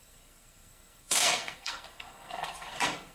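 A single air gun shot at a homemade wooden reactive target: one sharp crack about a second in, followed by a few lighter knocks and clatters.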